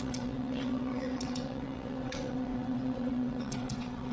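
Computer mouse clicks, several of them mostly in quick pairs, over a steady low hum.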